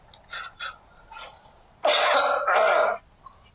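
A person coughing twice in quick succession, two short harsh coughs about two seconds in.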